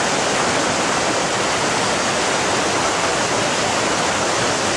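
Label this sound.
rapids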